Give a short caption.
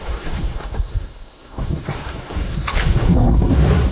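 Shallow water sloshing and lapping against boat hulls, with wind gusting on the microphone.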